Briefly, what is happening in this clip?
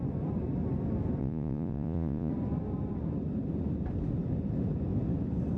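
Airbus A320's engines at takeoff thrust with rushing airflow, heard inside the cabin as the airliner lifts off and climbs: a loud, steady, deep noise.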